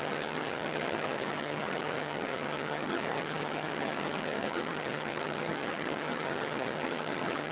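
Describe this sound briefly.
Shallow rocky river running over stones and rock ledges in riffles: a steady, even rush of water.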